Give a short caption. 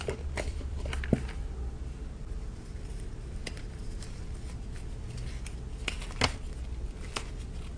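Crinkling and rustling of plastic and paper sticker sheets being handled and sorted, with scattered small clicks and a few sharp knocks.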